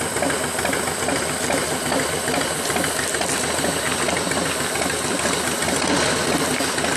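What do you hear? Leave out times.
Motorcycle engines idling with an even, knocking beat.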